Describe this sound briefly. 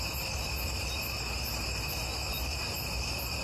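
Night insects, crickets among them, chirring steadily in several high bands.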